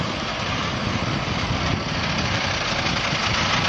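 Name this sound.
diesel engine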